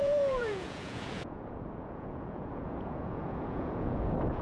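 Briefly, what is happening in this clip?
Whitewater rapids rushing steadily, with wind buffeting the microphone.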